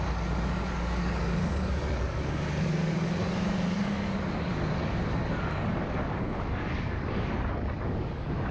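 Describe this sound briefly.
John Deere 8430 tractor's six-cylinder diesel engine running while the tractor drives along the road. Its note rises and falls several times as engine speed changes.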